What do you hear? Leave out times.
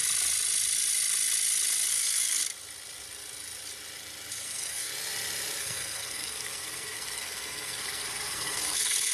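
Jigsaw with a carbide blade cutting through 2 mm steel plate.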